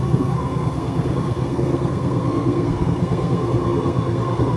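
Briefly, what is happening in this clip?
Single-blade high-speed paper straw making machine running steadily.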